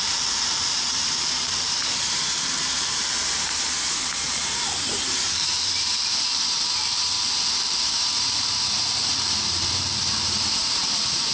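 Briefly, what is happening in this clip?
Tattoo machine running steadily with a continuous high, hissing whir.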